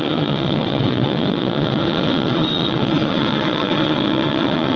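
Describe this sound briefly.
Motorcycle engine running steadily at riding speed, heard from the rider's seat with a steady rush of wind and road noise over it.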